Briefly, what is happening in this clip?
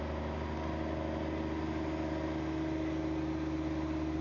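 A 30-ton mobile crane's diesel engine running at steady, raised revs while it hoists a load.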